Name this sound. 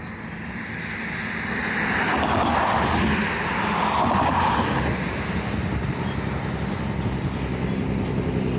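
diesel locomotive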